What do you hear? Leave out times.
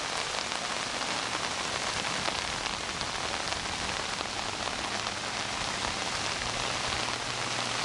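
Steady hiss of running floodwater pouring through a washed-out road embankment.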